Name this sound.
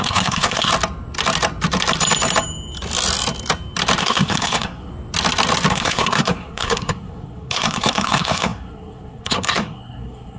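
typewriter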